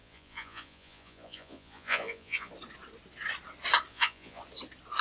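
Scattered light clicks and taps at irregular intervals, small handling noises with no steady rhythm.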